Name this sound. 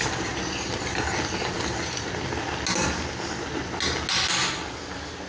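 boiling pot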